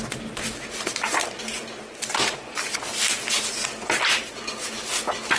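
Bagged comic books being slid over one another and shuffled by hand: a string of short, light plastic rustles and crinkles.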